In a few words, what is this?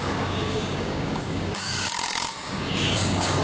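power screwdriver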